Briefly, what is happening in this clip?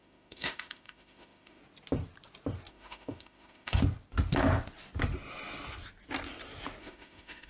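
Rotary leather hole punch handled and squeezed through a leather strap: a string of clicks and knocks.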